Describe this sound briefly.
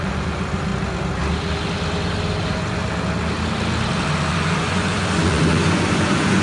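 Diesel engines of two large farm tractors, a Fiat 180-90 and a New Holland M160, straining under heavy load as they pull against each other on a chain.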